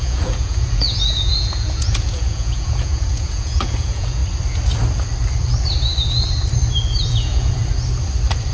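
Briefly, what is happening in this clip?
Outdoor forest ambience.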